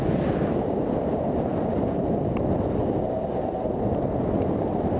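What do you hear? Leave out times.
Wind rushing over the microphone of an action camera carried through the air on a tandem paraglider, a loud, steady rumble without breaks.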